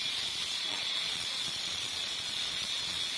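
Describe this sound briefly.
Powered saw cutting vengai (Indian kino tree) timber, running steadily: a continuous rushing noise with a high steady whine over it, no strokes or breaks.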